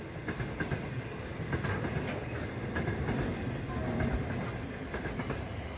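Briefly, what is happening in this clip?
Pacific National diesel freight train passing close by: locomotives and a long run of wagons rumbling past, the wheels clicking rhythmically over the rail joints.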